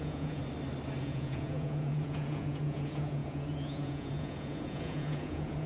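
Vertical packing machine running while it forms film bags and fills them with powder: a steady low hum with a thin high whine, a few clicks, and a whine that rises about three seconds in.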